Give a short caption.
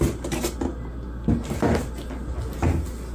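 A cardboard shipping box being opened and handled: flaps and panels scraping and rustling, and the boxed laptop inside knocking against the cardboard.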